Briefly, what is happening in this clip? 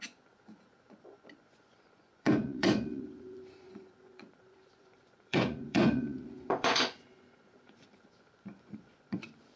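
A hammer striking a flathead screwdriver set against the edge of a 1972 Chevrolet Vega's front wheel-hub dust cap, driving the cap off. There are lighter clinks.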